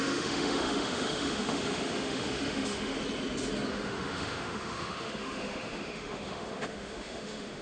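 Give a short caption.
Road traffic.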